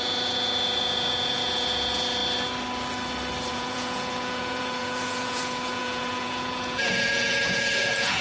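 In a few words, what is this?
hydraulic baler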